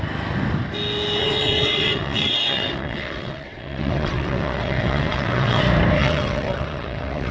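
Road vehicle noise with an engine running and tyres rushing. A vehicle horn sounds twice about a second in, one blast of about a second and then a shorter one. The noise swells again a few seconds later.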